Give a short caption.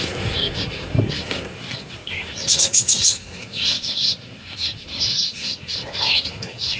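A flock of zebra finches chirping.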